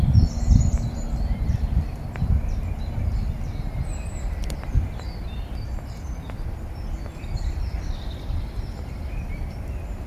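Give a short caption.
Outdoor ambience: a gusty low rumble of wind on the microphone, with birds chirping and singing briefly now and then.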